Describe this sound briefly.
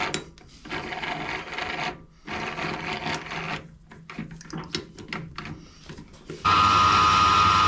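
Metal clicks and scrapes as the Harrison lathe's three-jaw chuck is tightened with a chuck key.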